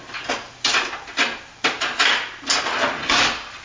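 A utensil scraping and knocking against a saucepan in irregular strokes, about two a second, as flour is stirred into melted butter to make a roux.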